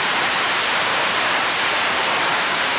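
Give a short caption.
Jet engines of F/A-18 fighters on a carrier flight deck, a steady rushing noise.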